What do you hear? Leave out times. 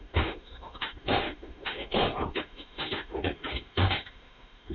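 Magyar Vizsla puppies moving about in their pen.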